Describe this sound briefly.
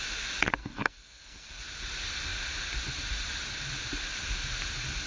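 Waterfall: falling water making a steady rushing noise.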